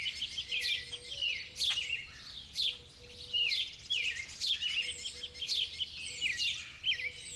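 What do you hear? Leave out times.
Spring dawn chorus of many songbirds.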